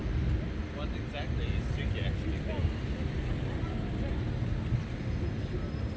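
Busy city street: a steady low rumble of traffic, with passers-by talking, most clearly a second or two in.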